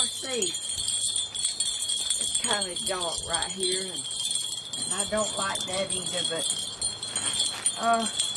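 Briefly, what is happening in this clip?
Wind chimes ringing steadily in the breeze, a constant high shimmer of overlapping tones.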